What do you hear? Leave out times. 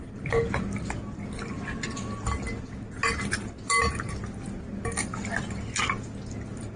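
Metal spoon clinking and scraping against a glass bowl while tossing chicken pieces in a thick marinade paste. The clinks come irregularly, about seven of them, with quiet between.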